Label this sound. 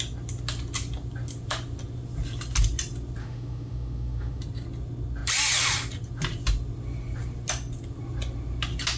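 cordless screwdriver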